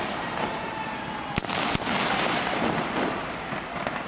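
Aerial fireworks display: a continuous crackling hiss from the shells, with two sharp bangs close together about one and a half seconds in.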